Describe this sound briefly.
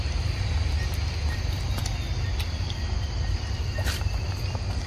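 Steady high-pitched insect chorus droning without a break over a low rumble.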